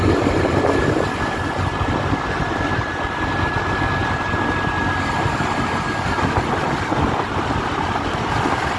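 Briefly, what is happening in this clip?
SYM motor scooter engine running under way.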